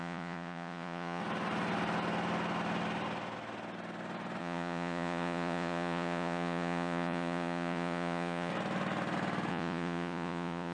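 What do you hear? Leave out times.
Home-built compact tractor's engine running steadily at a constant speed. The sound dips briefly in loudness a few times.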